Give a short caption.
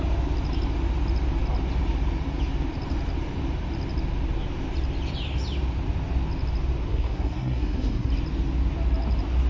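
Steady low outdoor rumble of river-side ambience.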